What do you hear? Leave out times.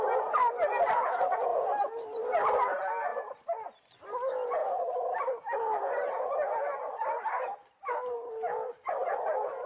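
A loud, continuous chorus of animal cries: wavering howls, whines and yelps that break off only briefly a few times.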